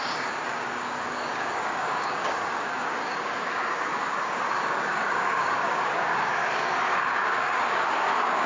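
Steady rushing background noise that grows a little louder toward the end, with a faint insect chirp repeating at a slow, regular pace.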